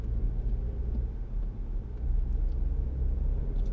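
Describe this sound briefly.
Steady low rumble of a car driving, heard from inside the cabin: engine and tyre noise that swells and eases a little now and then.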